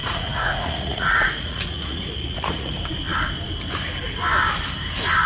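Crows cawing, about five short calls spread out, with a couple of sharp clicks among them.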